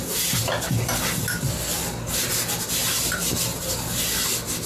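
A hand rubbing ghee over a round wooden board: a faint, steady rubbing and swishing, with a few light taps and knocks in the first second or so.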